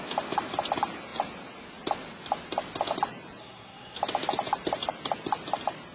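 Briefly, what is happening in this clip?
Typing on a Microsoft Surface RT's detachable keyboard cover: faint, quick runs of light key taps, broken by short pauses.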